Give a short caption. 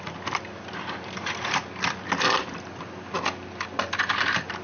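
A worn toy semi-truck and trailer handled on a wooden desk: irregular clicks, taps and short rattles as it is picked up, turned and set down, some in quick clusters.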